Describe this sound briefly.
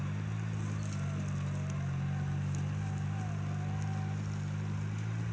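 Engine of a modified Suzuki Samurai off-roader running under load as it climbs a steep slope on its winch cable.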